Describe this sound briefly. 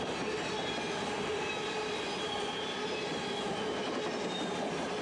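Freight locomotive's multi-chime air horn blowing in long blasts as the train comes on.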